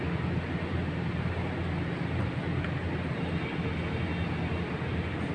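A steady, low mechanical hum with a constant background drone, and one faint tick about two and a half seconds in.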